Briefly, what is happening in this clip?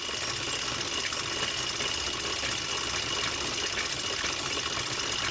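Film projector running.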